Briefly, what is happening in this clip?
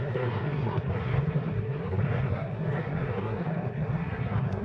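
Boeing 767-300 twin-jet climbing away overhead, its engines giving a continuous loud roar whose tones slowly fall in pitch as it passes and draws away.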